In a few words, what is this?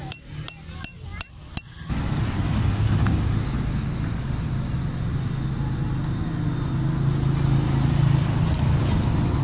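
chisel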